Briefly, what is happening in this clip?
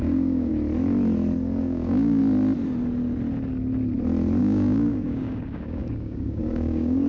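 Yamaha Raptor 700R ATV's single-cylinder four-stroke engine running under way, its pitch rising and falling constantly as the throttle is worked.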